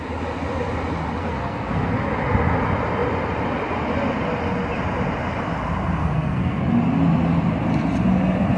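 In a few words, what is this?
traffic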